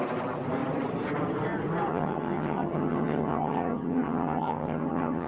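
Two early jets, a T-33 Shooting Star and an F-86 Sabre, flying overhead in close formation, their turbojet engines making a loud, steady rushing noise.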